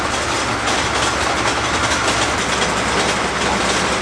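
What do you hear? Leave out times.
Type 69 tank's 38.8-litre V12 diesel engine running steadily at idle, still cold and not up to temperature.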